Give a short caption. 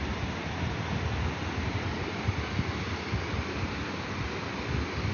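Steady rushing of a waterfall, water pouring over rock slabs into a pool.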